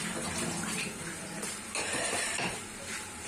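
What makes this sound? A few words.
kitchen sink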